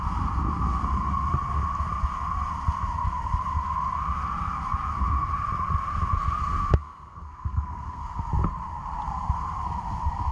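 Wind buffeting a camera mounted on a kite's flying line, a fluttering rumble with a steady droning hum over it. About six and a half seconds in there is a sharp click, and the noise drops for about half a second before it returns.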